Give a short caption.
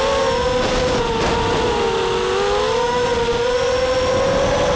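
Racing quadcopter's Bolt 1806 2300 kV brushless motors and 5-inch props whining as heard from on board, the pitch wavering up and down with the throttle, with wind rushing over the mic.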